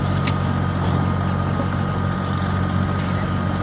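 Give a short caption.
An engine running at a steady speed.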